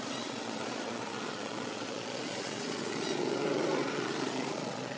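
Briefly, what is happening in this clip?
A motor vehicle passing by.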